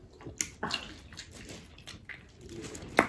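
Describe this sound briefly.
Wet mouth sounds of someone eating saucy chicken wings close to the microphone.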